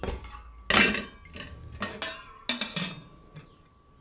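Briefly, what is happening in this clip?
Stainless-steel tumbler clanking against a steel water vessel as water is poured and scooped, in a string of sharp metallic knocks that ring briefly.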